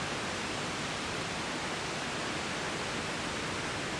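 A strong gust of storm wind blowing through the trees, a steady rush of noise with no let-up.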